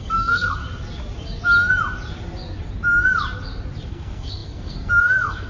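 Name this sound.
Asian koel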